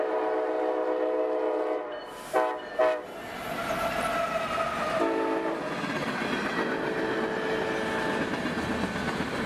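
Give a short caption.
A freight train's locomotive air horn sounds a long chord.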